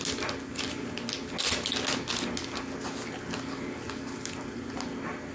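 Clear plastic bag holding baked clay pieces being handled: crinkling and a scatter of small clicks, with one louder crackle about one and a half seconds in, then quieter rustling.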